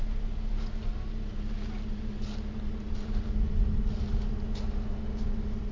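Motor vehicle engine running steadily: a low, even drone with a constant hum, and a few faint clicks over it.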